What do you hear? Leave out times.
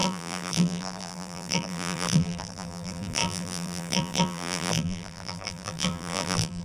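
A ratchet spanner being worked back and forth on a bolt at the front suspension lower arm, giving sharp clicks one or two at a time.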